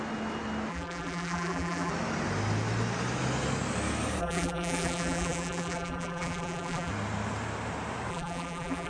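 Articulated city bus passing with its engine running, over steady street traffic. The engine note grows louder about three seconds in, and a faint high whine rises and falls midway.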